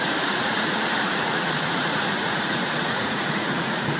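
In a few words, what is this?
fountain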